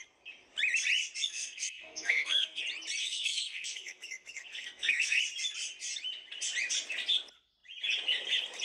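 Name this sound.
cockatiel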